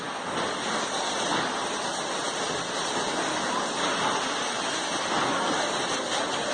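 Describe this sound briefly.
Steady rushing noise of an 8-head oil filling machine at work, oil pouring into plastic jerry cans.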